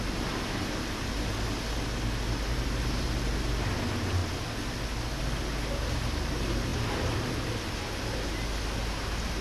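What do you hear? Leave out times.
Steady background noise.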